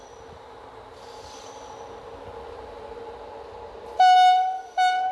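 Romanian class 41 (060-EA) electric locomotive sounding its horn in two short blasts of one steady pitch, about three and a half and four and a half seconds in, the first longer and louder. Under it, the rumble of the approaching locomotive and passenger train grows steadily louder.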